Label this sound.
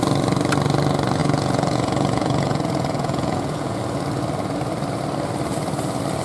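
boat engine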